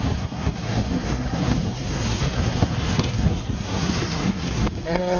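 Go-kart engines running as karts circle the track, with wind rumbling on the microphone.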